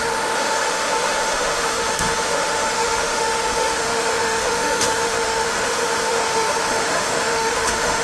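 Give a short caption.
The cooling fan on top of a Longer 20-watt diode laser module runs continuously with no grille cover. It makes a steady whir with two steady tones in it, and a couple of faint ticks.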